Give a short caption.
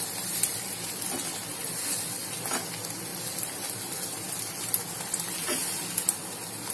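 Thin besan (gram-flour) batter sizzling in a hot, lightly oiled nonstick frying pan as the back of a ladle spreads it out, with a few light ladle scrapes and taps against the pan.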